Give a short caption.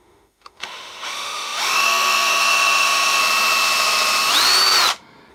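Cordless drill boring a pilot hole into wood for a hinge screw.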